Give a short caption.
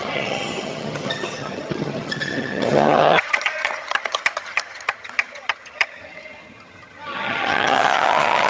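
Live badminton match in an arena: sharp cracks of rackets striking the shuttlecock in quick exchanges, alternating with loud crowd shouting and cheering.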